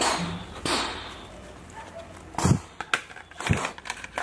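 Plastic toy pistols handled and knocked together in gloved hands. A brief rubbing rustle comes first, then a quick series of sharp plastic clicks and clacks over the last two seconds.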